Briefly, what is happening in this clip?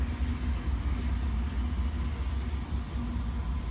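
Canadian Pacific double-stack container train rolling past, with the low rumble of diesel locomotive engines and steel wheels on rail.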